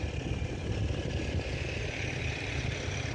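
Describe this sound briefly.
Alstom diesel-electric locomotive, not yet in sight, with its engine throttled up to haul a long, heavily loaded freight train.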